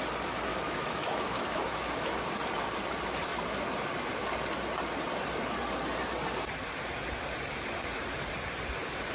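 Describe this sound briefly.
Shallow stream flowing steadily over stones.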